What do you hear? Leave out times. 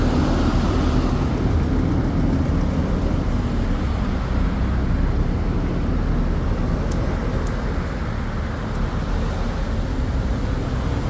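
Street traffic: vehicles running and passing with a steady low rumble and an engine hum that rises and falls.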